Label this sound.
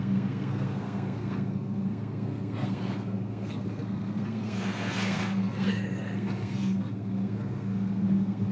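pool float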